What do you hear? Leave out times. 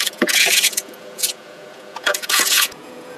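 A Prusa i3 MK3 3D printer's stepper motors whine in a few steady pitches that briefly slide.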